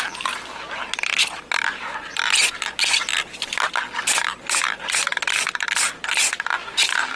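Aerosol spray paint can hissing in a quick series of short bursts, with a few sharp clicks between them.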